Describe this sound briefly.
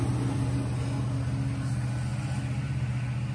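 A loaded BNSF coal train passing close by: hopper cars rumbling over the rails.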